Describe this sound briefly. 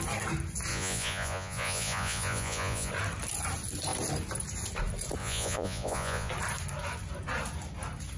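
Two young pit-bull-type dogs play-wrestling on a concrete floor: irregular scuffling and knocking of paws and bodies, with short dog vocal sounds now and then.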